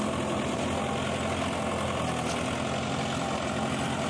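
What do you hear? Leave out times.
Kubota farm tractor's diesel engine running steadily at an even speed, with no change in pitch.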